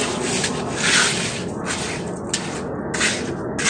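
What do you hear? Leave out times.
Hand trowel scraping across wet concrete in short, irregular smoothing strokes, each a brief hiss.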